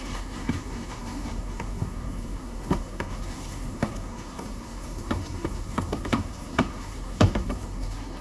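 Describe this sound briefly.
Food sizzling in a hot frying pan while a utensil scrapes and taps against the pan.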